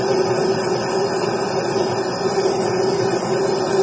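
Small jeweller's soldering torch flame hissing steadily, with a steady hum beneath it, while it gently preheats a thin gold chain for soldering.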